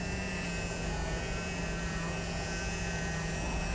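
Electric silicone face brush's vibration motor running with a steady, quiet hum.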